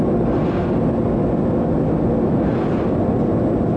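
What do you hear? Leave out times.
Gas-fired glory hole burner and hot-shop fans running, a steady rushing noise with a constant low hum under it, while glass is reheated in the furnace mouth.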